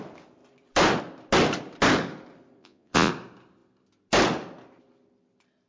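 AK-pattern rifles fired into the air as a funeral gun salute: six single shots at uneven intervals, each with a fading echo.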